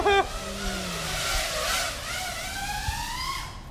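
A burst of laughter at the start, then the whine of a 5-inch FPV quadcopter's brushless motors. The whine rises steadily in pitch over a couple of seconds as the throttle comes up, with a rushing noise of prop wash and air under it.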